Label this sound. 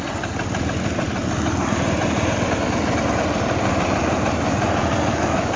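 butane torch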